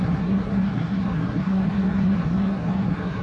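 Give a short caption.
Steady low mechanical hum, constant in pitch and level.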